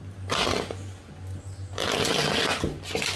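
A deck of tarot cards being shuffled by hand: a sharp knock at the start, a short rustle of cards a little under half a second in, then a longer ruffle of cards a little past the middle.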